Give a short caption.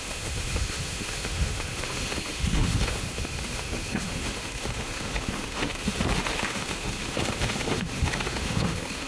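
Mountain bike descending a rough woodland singletrack: a steady rumble of the tyres over dirt and stones, with many short knocks and rattles from the bike.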